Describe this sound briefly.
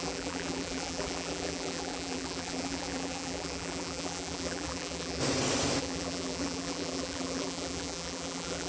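Steady hiss of a compressed-air spray gun laying down chemical metallization (mirror chrome) solution, over the hum of the paint booth's extraction fan.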